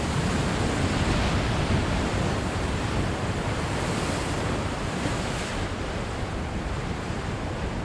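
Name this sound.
ocean surf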